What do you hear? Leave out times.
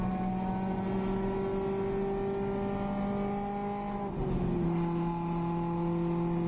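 Scion FR-S race car's flat-four engine heard from inside the cabin, pulling hard around the track with a slowly rising note.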